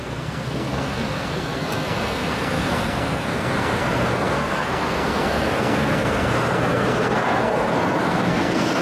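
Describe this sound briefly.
Steady road traffic on a multi-lane city avenue.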